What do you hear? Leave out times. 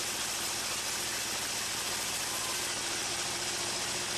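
Sawmill machinery running steadily: an engine-driven drive holding a constant speed, a continuous hum under a dense hiss, with no change across the stretch.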